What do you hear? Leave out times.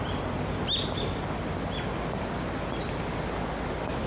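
Small birds chirping on and off over a steady background hiss of outdoor ambience.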